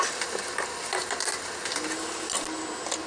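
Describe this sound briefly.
Kitchen cookware clicking and clinking: irregular sharp ticks and light knocks.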